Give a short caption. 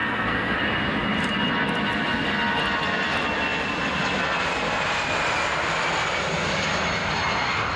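Croatia Airlines Airbus A320-family airliner's twin jet engines at takeoff power during its takeoff roll.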